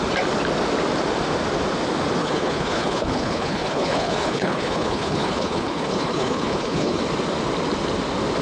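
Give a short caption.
Steady rush of flowing river water.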